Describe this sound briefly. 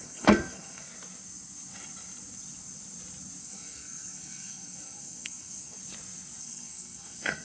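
Steady high chirring of insects throughout, with scattered knocks and clunks of heavy metal tractor parts being handled.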